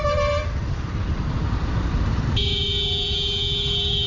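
Vehicle horns in stop-and-go traffic: a short honk at the start, then a loud, steady horn blast of nearly two seconds beginning just under two and a half seconds in, over a constant low rumble of traffic.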